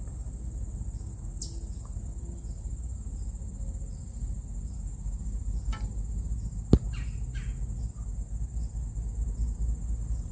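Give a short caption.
Several hens clucking and giving short calls at intervals, over a steady high trill of crickets.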